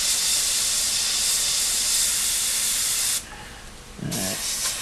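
Iwata HP-C airbrush spraying a steady hiss of air and black paint at a very low paint flow, as used for fine freehand dots. It cuts off about three and a half seconds in.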